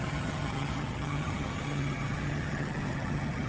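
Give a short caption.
Road vehicle engines running close by.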